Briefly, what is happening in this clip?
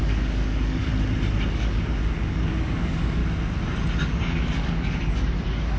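Steady vehicle noise: an engine running with road and wind rumble.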